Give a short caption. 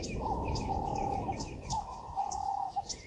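Birds calling.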